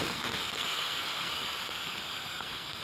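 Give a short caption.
Crinkling and rustling of a plastic ground sheet and sleeping pads being handled and spread out. Bursts of airy whooshing come as a pump sack is pressed down to inflate a Therm-a-rest NeoAir XTherm air pad.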